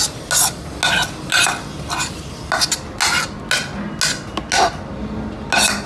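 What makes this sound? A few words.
spoon scraping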